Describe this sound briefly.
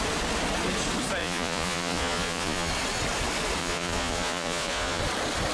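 Water and live carp gushing from a fish-transport tank down a chute into shallow lake water, a steady rushing splash.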